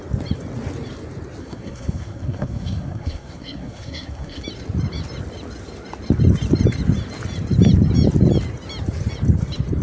Soundscapes > Nature
Birds from wetland in Bogotá
Sounds from the bird rail on a wetland from Bogotá, Colombia.
birdsounds, noisywind, wildlife